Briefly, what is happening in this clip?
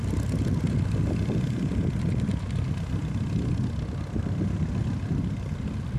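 Piston engine of a de Havilland Tiger Moth biplane running steadily at low power as the aircraft taxis on grass.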